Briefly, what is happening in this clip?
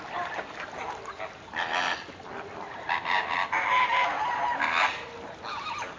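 A flock of greater flamingos honking, with loud goose-like calls coming one after another.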